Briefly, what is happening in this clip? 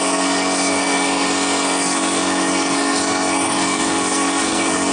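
Gravity-feed air spray gun hissing steadily as it atomises paint, with a steady mechanical hum underneath.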